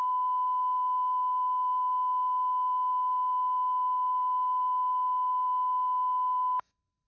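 Videotape line-up test tone accompanying SMPTE colour bars: a single steady pure tone at the standard 1 kHz reference pitch, which cuts off suddenly near the end.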